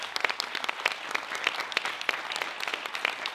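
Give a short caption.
Audience applauding steadily, a dense wash of many hands clapping.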